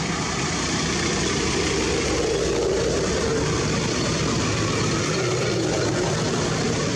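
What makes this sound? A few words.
ambient noise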